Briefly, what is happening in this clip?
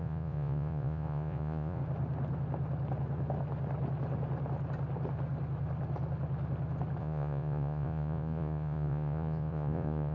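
Ford Expedition driving on a gravel road: a steady low engine and drivetrain hum with tyre noise on the gravel.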